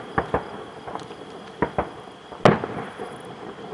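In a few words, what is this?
fireworks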